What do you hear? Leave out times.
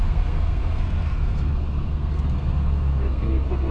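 Car engine pulling away and accelerating.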